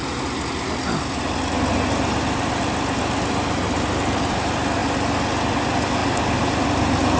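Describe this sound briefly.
Kirovets K-700 tractor's V8 diesel engine running steadily.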